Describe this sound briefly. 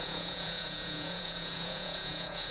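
Milwaukee M18 FUEL FPD3 (2904) brushless hammer drill on an 8.0 Ah battery, boring a core bit into a brick-and-mortar wall.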